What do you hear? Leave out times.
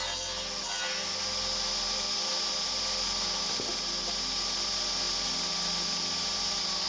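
Circular table saw running, its blade whining steadily.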